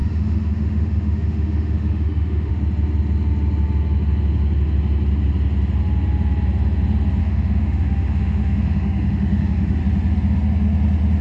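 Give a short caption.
Canadian Pacific GE ES44AC diesel-electric locomotive passing at close range with its engine running steadily under power.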